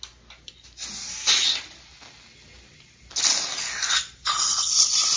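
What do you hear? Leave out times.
Hissing spray from a dental instrument working in the mouth.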